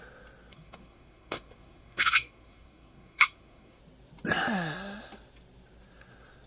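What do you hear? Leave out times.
Fly-tying thread being whip-finished at the hook eye and snipped.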